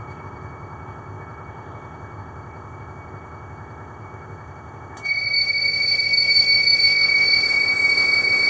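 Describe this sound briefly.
Aerosol canned test smoke sprayed in a few short puffs at a photoelectric smoke detector.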